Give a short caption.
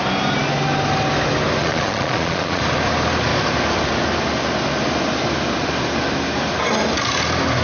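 1953 International Harvester tractor engine running hard at a steady pitch while pulling a weight-transfer sled.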